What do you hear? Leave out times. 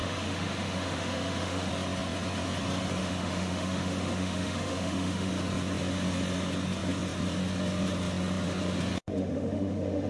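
Kubota DC-70 combine harvester running steadily as it cuts and threshes rice: a constant low engine hum under a dense rushing, rattling noise from the machine.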